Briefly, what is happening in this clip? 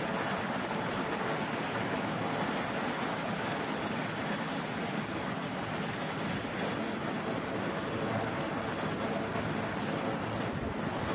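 Sikorsky S-61 helicopter running on the deck before lift-off: its twin turboshaft engines and turning main rotor make a loud, steady noise with a strong high-pitched hiss.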